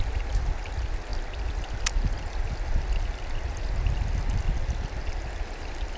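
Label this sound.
stream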